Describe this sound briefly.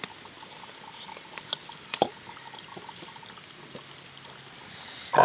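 Hands working soft dough in flour on a wooden board and tray: soft pats, rubs and small taps over a steady background hiss.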